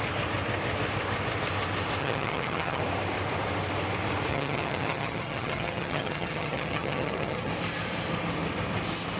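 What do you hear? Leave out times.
Alco diesel-electric locomotives passing close with a freight train: a steady engine drone with rumble and clatter from the train.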